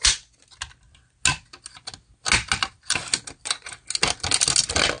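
Metal clicks and rattles from a Simplex fire alarm pull station being handled and pushed shut by hand: two separate sharp clicks, then a quick clatter of small clicks for about two and a half seconds.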